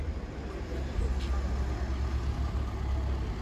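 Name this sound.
car exhaust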